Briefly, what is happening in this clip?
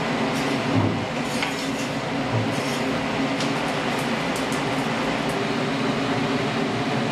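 Steady running machinery in a steamship's engine room.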